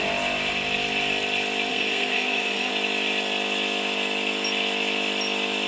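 Small benchtop milling machine running steadily and faintly while its end mill cuts a shallow recess into a metal plate.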